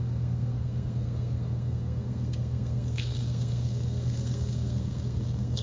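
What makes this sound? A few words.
water bead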